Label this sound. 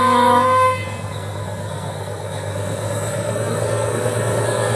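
diesel locomotive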